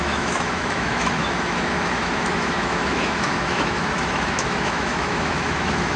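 Steady outdoor background noise, like distant traffic and open air, with a few faint scattered clicks.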